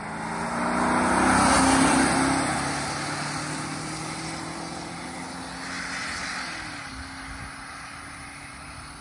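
1998 BMW 740iL's V8 engine and tyres as the car drives past, loudest about one and a half seconds in. After that the engine note rises slightly as the car pulls away and fades.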